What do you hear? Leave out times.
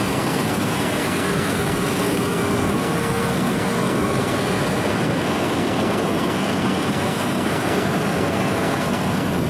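Kubota crawler combine harvester's diesel engine running steadily as the machine drives on its tracks.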